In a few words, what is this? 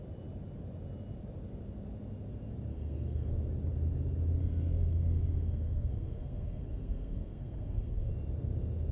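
trolling motor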